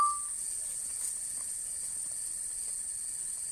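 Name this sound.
insects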